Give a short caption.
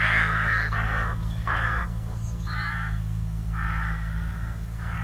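Crows cawing: short calls repeated in irregular runs, over a low steady hum.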